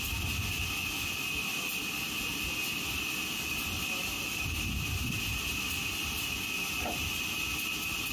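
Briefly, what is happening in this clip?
Sawmill machinery running with a steady hiss and a thin high whine, while a few dull knocks come from a wooden slab being lifted and shifted on the log carriage.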